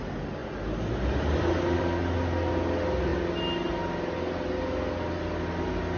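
A vehicle engine running, a steady low rumble with a faint hum above it that gets louder about a second in.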